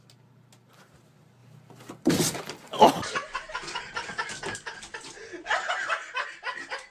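A sudden loud crash about two seconds in, followed by people laughing.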